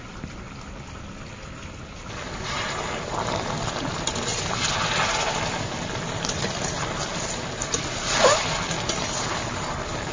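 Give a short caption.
Fish and bottle gourd curry simmering and sizzling in an iron wok while a metal spatula stirs it, with scrapes of the spatula against the pan.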